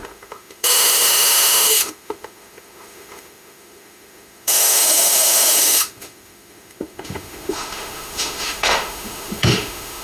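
A cordless drill running in two steady bursts of about a second each, its bit working into the plywood front. Near the end come a couple of sharp knocks.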